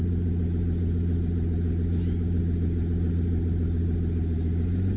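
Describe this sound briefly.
Pagani Huayra BC's twin-turbo AMG V12 idling just after a cold start, heard right at its four exhaust tips.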